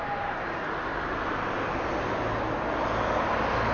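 City street traffic noise, a steady rush that swells toward the end as a vehicle draws near, with a low engine hum coming in partway through. A faint steady high tone stops about half a second in.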